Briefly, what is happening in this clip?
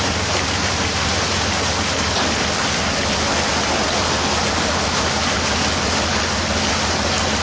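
Narrowboat's diesel engine running slowly, a low steady hum, as the boat moves forward through the lock, under a loud steady hiss of rushing water.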